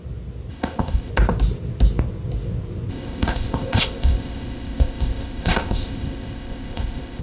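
Computer mouse clicking: about a dozen faint, irregular clicks and taps, the sharpest about four and five and a half seconds in, over a low steady hum.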